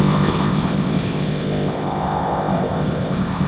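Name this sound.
ambient hum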